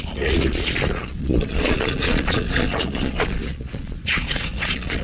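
Close-miked chewing of spicy seblak with snow fungus: an irregular run of wet, crackly clicks and crunches from the mouth.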